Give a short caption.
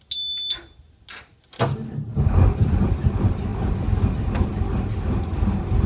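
Three short high beeps.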